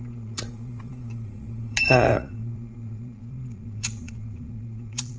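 Three short, sharp clicks of a handheld plastic clamp meter being handled and moved, over a steady low electrical hum, with a brief voiced 'um' about one and a half seconds in.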